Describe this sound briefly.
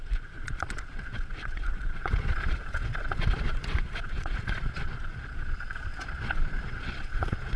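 Mountain bike ridden over a rough dirt and rocky trail, with wind rumbling on the microphone and the bike rattling and knocking over bumps. A few hard knocks stand out among the rattles.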